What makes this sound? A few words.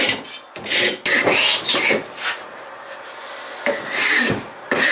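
file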